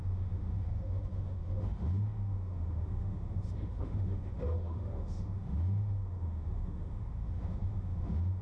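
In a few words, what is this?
car engine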